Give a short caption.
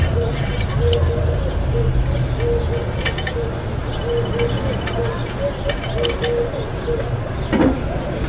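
Pigeons cooing repeatedly in the background over a low steady hum, with scattered light metallic clicks of gun parts being fitted back together during reassembly.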